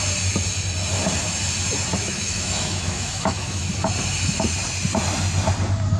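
Kitchen knife slicing red pepper on a wooden chopping block, its blade knocking the board about twice a second, over a steady high hiss that stops near the end.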